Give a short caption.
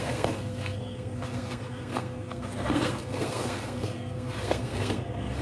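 Cargo trouser fabric rustling and brushing as hands fold and turn the cloth over on a table, in short scattered rustles.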